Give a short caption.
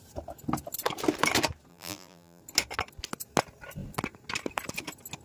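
Scattered knocks and clicks of kitchen work.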